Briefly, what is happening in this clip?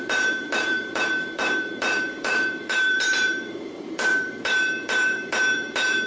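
Hand hammer forging a red-hot wootz (crucible steel) bar on an anvil.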